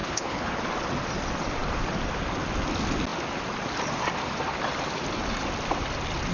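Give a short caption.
Wood fire burning under a steaming wok: a steady hiss with a few sharp crackles.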